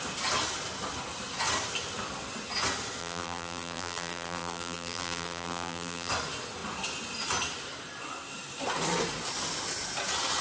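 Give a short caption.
Full-automatic wire mesh panel welding machine running.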